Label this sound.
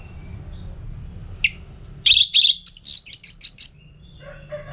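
thrush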